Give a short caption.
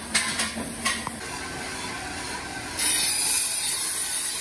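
Large abrasive grinding wheel grinding the edge of a steel chaff-cutter blade made from leaf spring.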